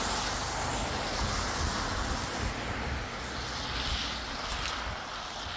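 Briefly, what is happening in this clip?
Vehicles passing one after another with a rushing sound, each swelling and fading.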